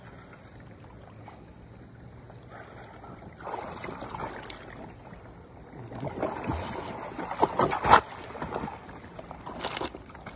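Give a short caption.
Water splashing and sloshing at a rocky shoreline in irregular bursts as a tired, hooked striped bass is worked in to the rocks, with a few sharp knocks and scrapes.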